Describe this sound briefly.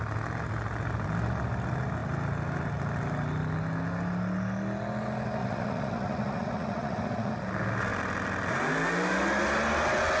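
Two drag-radial race cars, a supercharged big-block Chevy Camaro and a twin-turbo small-block Ford Mustang, idling at the starting line with a steady low drone.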